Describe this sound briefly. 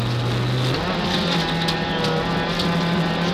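Peugeot 205 rally car's engine heard from inside the cabin. It runs low and steady.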